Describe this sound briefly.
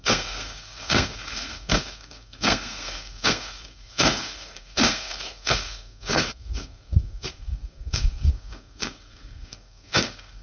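Bamboo being chopped with a blade.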